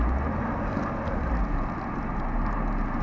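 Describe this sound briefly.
Blizzard wind gusting on the microphone, rumbling unevenly over a steady rush of blowing snow.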